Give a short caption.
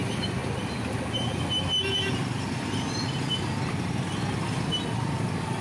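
Mixed road traffic crossing a level crossing: motorcycles, an auto-rickshaw and a bus running at low speed over a steady low rumble. Brief horn toots come now and then.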